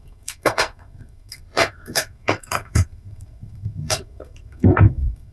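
Wood fire crackling in an open wood stove: irregular sharp pops and snaps, a dozen or so spread unevenly.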